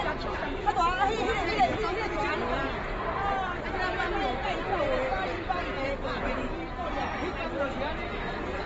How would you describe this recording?
No-nuke Movement occupy Zhong Xiao W. Rd.